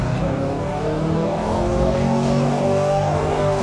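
Loud car engine revving, its pitch climbing slowly and then dropping near the end.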